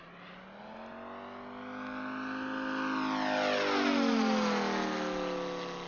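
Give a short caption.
Moki 250 five-cylinder radial engine of a scale RC La-7 flying past.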